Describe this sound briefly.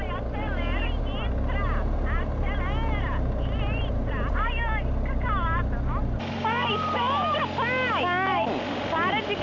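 Motorcycle riding noise, a low engine and wind rumble.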